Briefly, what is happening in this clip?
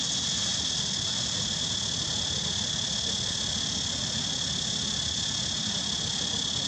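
A steady, high-pitched insect chorus that holds at one level, with a low rumble beneath it.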